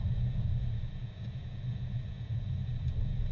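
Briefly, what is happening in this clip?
Car engine and road noise from inside the car, a steady low rumble.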